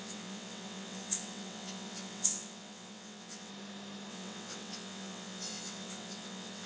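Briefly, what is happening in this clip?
Close-up eating sounds of honey-garlic chicken wings eaten by hand: chewing and squishy mouth noises, with scattered sharp smacks and clicks, over a steady low hum.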